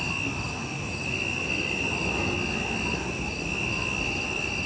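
Night insects chorusing, crickets or similar: one steady high-pitched trill with a softer, higher chirp repeating about twice a second.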